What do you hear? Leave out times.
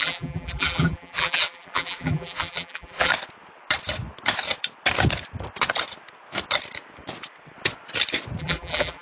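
Hand digging tool chopping and scraping into stony soil.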